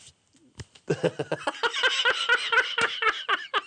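Hearty laughter that starts about a second in and breaks into quick, rapid pulses of breathy laughing toward the end.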